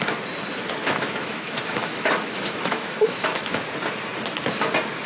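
Composed soundscape of irregular sharp clicks and crackles over a faint hiss, with a short low blip about three seconds in.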